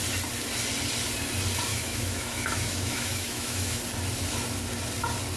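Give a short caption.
Onion, tomato and green chilli masala sizzling in oil in a nonstick pan as it is stirred with a wooden spatula, with a few short taps and scrapes of the spatula against the pan.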